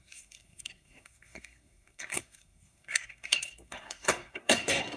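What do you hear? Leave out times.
Hands working soft modelling clay out of a flexible plastic flower mould.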